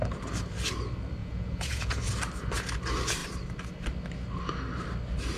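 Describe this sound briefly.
Postcards being handled and slid over one another: several faint, short swishes of card.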